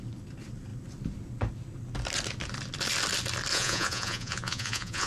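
Foil wrapper of a trading-card pack crinkling as it is handled and opened. The crinkling begins about two seconds in, after a faint click, and carries on to the end.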